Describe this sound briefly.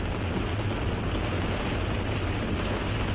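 Torrential rain pelting steadily on a car's roof and windscreen, heard inside the cabin over the car's low driving rumble.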